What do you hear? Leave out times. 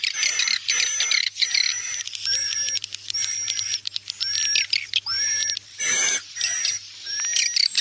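Swiftlet lure track of many swiftlets twittering and chirping in dense, overlapping, repeated calls, mixed from roosting sounds to draw swiftlets into a nest house.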